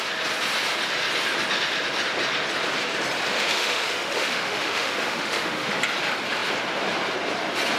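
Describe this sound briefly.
Railway tank wagons rolling past at close range: a steady rumble and rattle of wheels on rail, with frequent clacks as the wheels cross rail joints.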